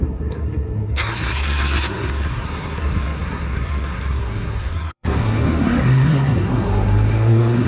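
Car engine starting and running, with a short hissy burst as it catches. A sudden brief dropout comes about five seconds in, then the engine revs and pulls away, growing louder.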